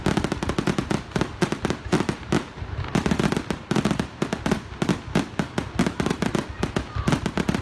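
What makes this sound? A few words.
fireworks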